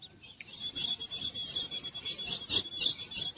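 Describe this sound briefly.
Female ultramarine grosbeak (azulão) calling.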